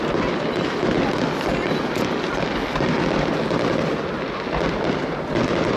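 Aerial fireworks shells bursting in quick succession: a dense, unbroken run of bangs and crackling pops, easing briefly about four and a half seconds in before picking up again.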